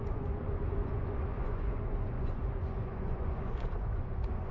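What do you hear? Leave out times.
Steady wind and road rumble on a camera microphone riding along on a bicycle, with scattered small clicks and rattles and a faint hum that wavers slowly in pitch.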